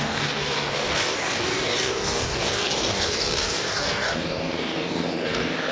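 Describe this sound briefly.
Two de Havilland Canada DHC-1 Chipmunks flying in close formation, their single piston engines and propellers running with a steady drone. The engine note shifts in pitch a few times.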